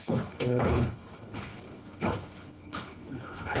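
A few short knocks and clatters as a handheld camera is moved and set up for a close shot, with a brief wordless voiced sound from a man about a second in.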